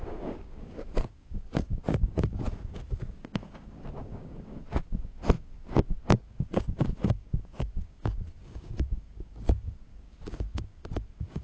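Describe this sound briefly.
Makeup sponge patting and pressing on the ears of an SR3D binaural microphone.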